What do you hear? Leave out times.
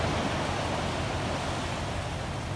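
Ocean surf: small waves breaking and washing up over a flat sandy beach.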